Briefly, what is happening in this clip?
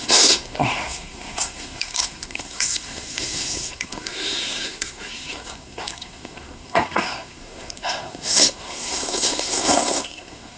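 Eating sounds: metal forks clinking and scraping on ceramic plates, with tortilla chips crunching and chewing, in irregular clicks and short bursts.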